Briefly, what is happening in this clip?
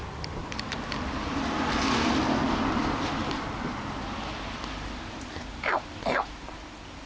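Puppy whining.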